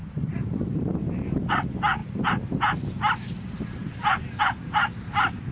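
Short harsh animal calls repeated about three times a second, in a run of five and then a run of six, over a steady low wind rumble.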